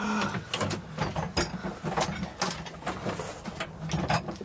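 Hard plastic junk being shifted and knocked together: a run of irregular knocks, clatter and scrapes.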